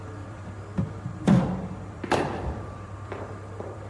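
A cricket ball fired from a bowling machine and struck by the bat: two sharp knocks less than a second apart, the first the loudest, then two faint knocks as the ball runs on.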